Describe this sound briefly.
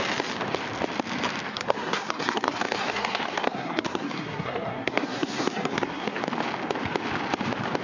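Many fireworks and rockets going off at once: a dense, unbroken crackling and banging with no pause.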